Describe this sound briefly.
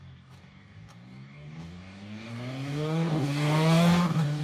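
BMW S1000RR inline-four sport bike accelerating toward and past, its engine pitch climbing as it approaches.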